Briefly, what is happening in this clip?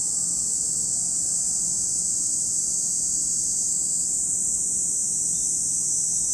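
Steady, high-pitched chorus of cicadas droning without a break.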